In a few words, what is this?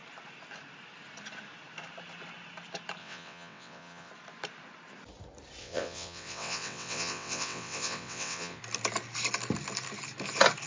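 meat grinder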